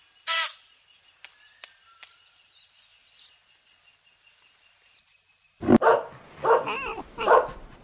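A golden retriever puppy barks repeatedly from about five and a half seconds in: short, high, yappy barks, several a second apart. Before that there are only faint outdoor sounds, a thin steady high tone and one short sharp call about half a second in.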